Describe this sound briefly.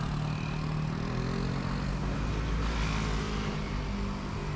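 Street traffic at a busy city intersection: cars and scooters pulling away and passing, their engines rising in pitch as they accelerate.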